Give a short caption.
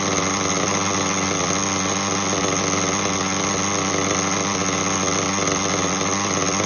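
Thunder Tiger two-stroke glow (nitro) engine in an RC buggy running at a steady idle, its pitch holding even throughout with no revving.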